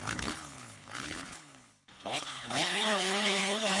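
Dirt bike engine revving: several quick rises and falls in revs, then the revs climb about two seconds in and hold high and loud.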